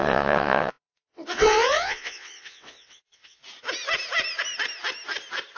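A burst of noise that cuts off about half a second in, then a short loud rising whistle-like glide around one and a half seconds in. After that, high-pitched laughter in quick repeated bursts for about two and a half seconds.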